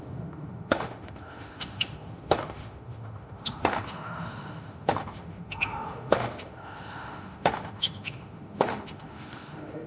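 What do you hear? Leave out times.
Tennis ball struck by rackets and bouncing on a hard court during a rally opened by a serve.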